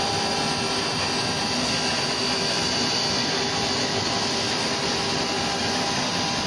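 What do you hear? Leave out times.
Large CNC wood router with carousel tool changer running: a steady whir of spindle and machinery with a few faint steady tones.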